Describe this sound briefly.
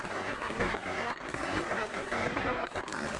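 Fireworks and firecrackers going off without pause: many sharp bangs and crackles overlapping one another over a constant rumble of more distant explosions.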